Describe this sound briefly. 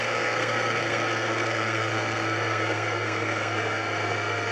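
Motorcycle engine running steadily at cruising speed, with wind and road noise. The engine's pitch drifts gently up and down with small changes in speed.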